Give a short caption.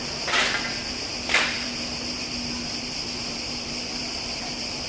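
Steady high buzz of an insect chorus.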